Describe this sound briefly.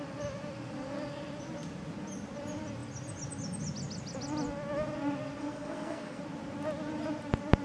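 Mosquitoes whining close to the microphone: a steady drone of several slightly wavering tones.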